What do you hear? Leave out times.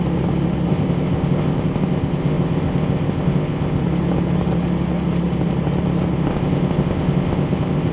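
Cummins ISL9 diesel engine of a NABI 40-foot transit bus running, heard from the rear seats.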